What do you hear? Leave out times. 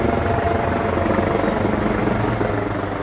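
Helicopter running steadily: a continuous drone of rotor and engine, the live race-broadcast sound above a bicycle peloton.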